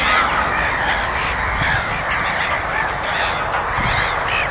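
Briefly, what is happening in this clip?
A dense, unbroken chorus of many birds calling at once, a crowd of short overlapping calls.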